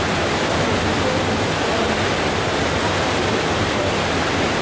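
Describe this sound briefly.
Steady, even rushing noise of an indoor diving-pool hall, with no distinct events.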